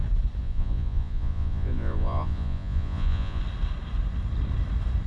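Steady wind rumble on the microphone, with one short rising tone about one and a half seconds in.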